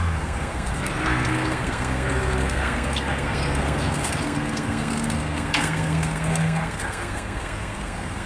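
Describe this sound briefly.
Skewered meatballs deep-frying in a pot of hot oil, the oil sizzling and bubbling steadily. There are a few light clicks of metal tongs against the pot, and a low engine hum underneath.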